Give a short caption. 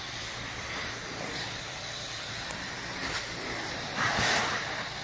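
Carpet-cleaning extraction wand pulling air and water through its vacuum head as it is stroked across carpet: a steady rushing hiss, with short, louder whooshes several times.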